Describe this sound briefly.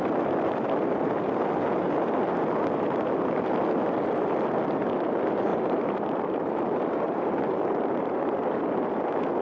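Paddle wheels of the 1913 Escher Wyss paddle steamer Gallia churning the lake water: a loud, steady splashing rush with no break.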